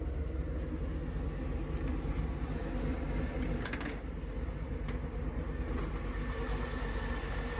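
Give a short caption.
383 cubic-inch small-block stroker V8 idling steadily with a low, even rumble.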